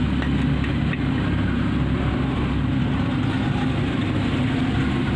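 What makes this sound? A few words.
traffic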